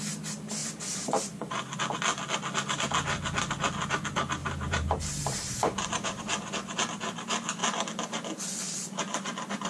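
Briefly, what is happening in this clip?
Rapid, repeated scraping and rubbing as softened, solvent-soaked traction-mat adhesive is worked off the gel coat deck of a 2007 Kawasaki STX-12F jet ski, with a few brief hissing bursts among the strokes.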